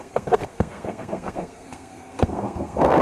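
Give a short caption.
Vacuum cleaner running steadily with a constant whine.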